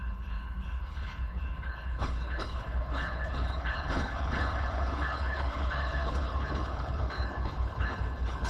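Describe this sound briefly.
VIA Rail passenger train led by a GE P42DC diesel locomotive passing close by.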